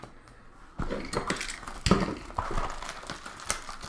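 Baseball card pack foil wrapper crinkling and rustling as packs and cards are handled, starting about a second in, with small clicks mixed in.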